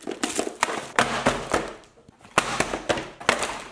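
Plastic wrap crinkling and a cardboard box of trading-card packs and small items being handled and tipped out, the contents clattering onto a wooden tabletop in two bursts of rustling with sharp knocks.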